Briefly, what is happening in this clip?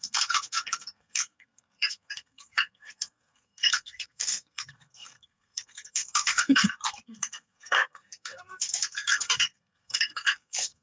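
Several people eating pani puri fast: crisp puri shells crackling as they are cracked open and crunched, with spoons clicking against steel plates and bowls, in quick irregular clicks and crackles.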